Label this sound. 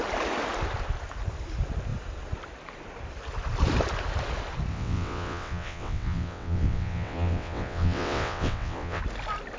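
waves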